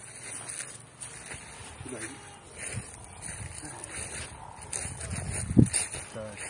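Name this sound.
footsteps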